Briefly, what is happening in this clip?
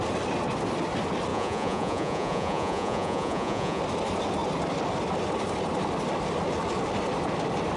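WDP-4B EMD diesel locomotive passing at speed.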